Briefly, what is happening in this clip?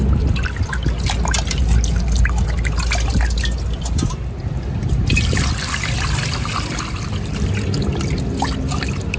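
Water sloshing and trickling in a stainless steel bowl as a slab of pork belly is washed by hand.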